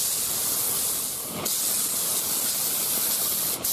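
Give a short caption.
3M Performance HVLP spray gun spraying a light coat of grey sealer.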